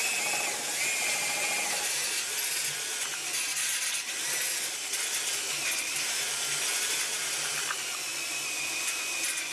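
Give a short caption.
Electric drill running steadily, spinning the Cummins diesel's oil pump through a welded-on shaft to pre-lube the engine before its first start, pushing oil up to the rocker arms.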